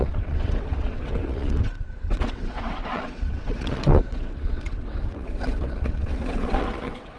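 Wind rushing over an action camera's microphone and the rattle of a mountain bike descending a dirt trail, with a couple of sharper knocks from bumps along the way.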